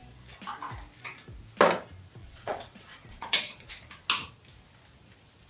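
Scattered light clicks and taps of wires and a plastic circuit breaker being handled in a breaker panel, with one sharper click about one and a half seconds in; the handling noise stops about four and a half seconds in.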